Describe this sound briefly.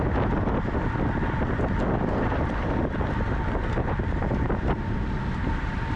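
Heavy, steady wind buffeting on the microphone, with a thin whine held at one pitch above it.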